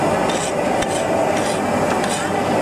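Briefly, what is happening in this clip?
Metal spatula scraping, clattering and tapping on a large flat pav bhaji griddle (tawa) as the bhaji is stirred and mashed, with quick runs of clicks now and then, over a steady hum of street noise.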